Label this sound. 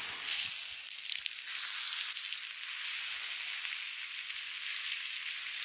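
sizzling meat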